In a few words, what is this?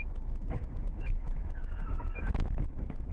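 road noise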